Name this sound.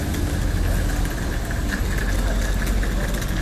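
vehicle engine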